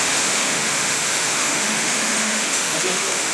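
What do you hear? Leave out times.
A steady hiss of background noise with faint, indistinct voices talking in the room.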